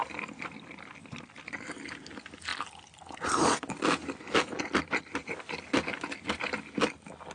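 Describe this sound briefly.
Close-miked eating of fried noodles.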